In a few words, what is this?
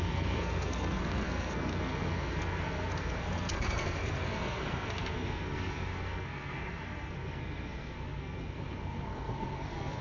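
traffic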